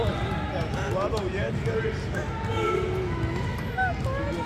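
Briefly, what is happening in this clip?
Basketball game sounds on a hardwood gym floor: the ball bouncing as players dribble and pass, sneakers squeaking in short high bursts several times, and indistinct voices from players and spectators, all echoing in a large hall.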